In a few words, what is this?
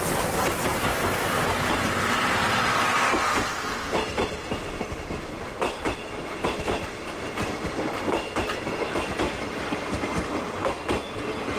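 steam train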